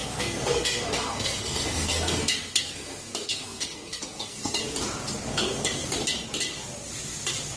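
Char kway teow frying in a wok over a high flame: a steady sizzle, with repeated clanks and scrapes of a metal spatula against the wok.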